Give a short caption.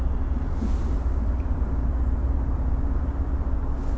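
Steady low rumble of road traffic.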